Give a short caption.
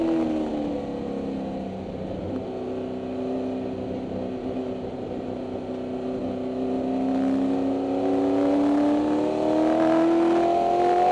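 1964 Ford Mustang race car's 289 Windsor V8 running hard on track, heard inside the cabin.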